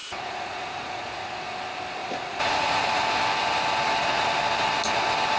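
Steady hiss of room noise on the microphone, stepping up louder about two and a half seconds in, with a single sharp computer-mouse click near the end.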